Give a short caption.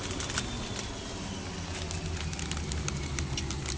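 Steady low rumble and hum of a private jet heard inside the cabin.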